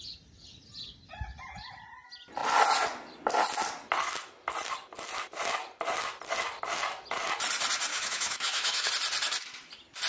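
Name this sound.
file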